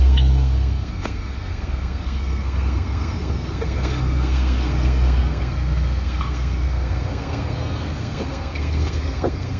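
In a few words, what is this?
engine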